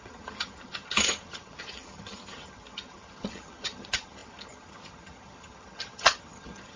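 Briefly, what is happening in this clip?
Scattered light clicks and clacks from the plastic case of a 12 V jump starter being handled and pulled apart.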